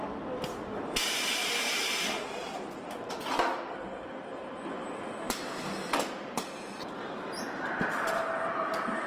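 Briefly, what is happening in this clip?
Car assembly line machinery running steadily, with scattered sharp metallic clanks and knocks.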